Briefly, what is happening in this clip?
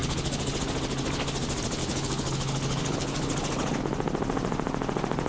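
Robinson R44 Raven II helicopter in flight, its rotor and engine making a steady drone with a fine rhythmic blade chop.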